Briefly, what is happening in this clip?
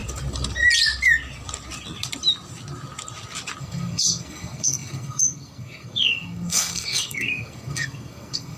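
Javan mynas calling.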